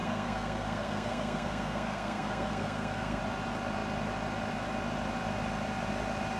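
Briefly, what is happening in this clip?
Goodman air-conditioning condensing unit running steadily: the compressor and outdoor fan make a constant drone with a few steady tones in it. The unit is running while its refrigerant charge is checked by superheat and subcooling, a system that turned out to be low on refrigerant.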